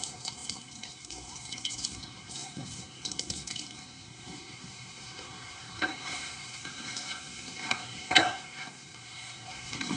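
A creamy butter sauce with crabs bubbling and sizzling in a pot on a gas stove: a steady crackle of small pops. A single sharp knock about eight seconds in.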